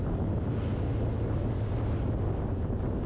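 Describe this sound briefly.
Wind buffeting the microphone of a motorcycle-mounted action camera while riding, over the steady drone of the motorcycle's engine.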